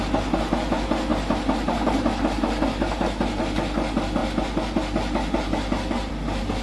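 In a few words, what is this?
excavator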